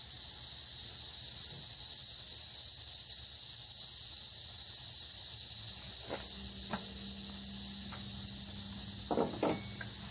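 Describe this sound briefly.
A steady, high-pitched chorus of insects that swells and eases, with a few faint clicks and light knocks.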